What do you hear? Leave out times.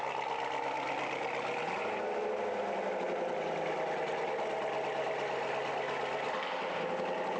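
Corvette Z06's supercharged 6.2-litre V8 starting through its quad-tip exhaust.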